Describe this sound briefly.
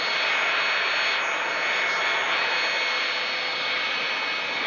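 Electric belt sander running on a hardwood countertop, a steady motor hum with overtones.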